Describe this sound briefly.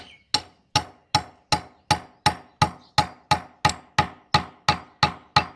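A small hammer taps a steel pin into a pipe wrench's hook jaw.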